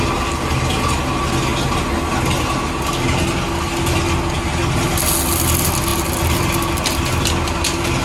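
Steady hum of a motor or engine running, with scissors snipping a plastic packet open and the packet crinkling, giving a few sharp clicks late on.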